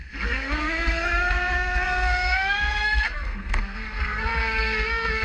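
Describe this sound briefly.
Traxxas Spartan RC speedboat's electric motor whining as it runs, heard from on board.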